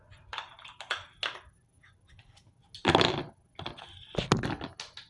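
Close handling noises from hands and small objects at a countertop: a string of light taps and clicks, a louder rubbing thump about three seconds in, and two sharp clicks near the end.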